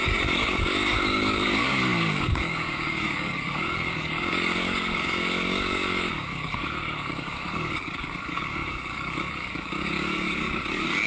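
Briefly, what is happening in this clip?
Motocross dirt bike's engine heard from on the bike, revving up and falling back again and again as it is ridden round a dirt track.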